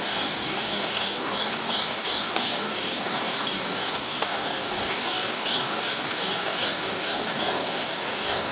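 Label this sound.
chirping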